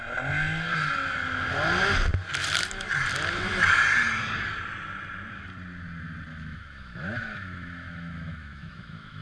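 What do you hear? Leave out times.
Yamaha SR Viper M-TX turbo snowmobile's three-cylinder four-stroke engine revving up and down under load.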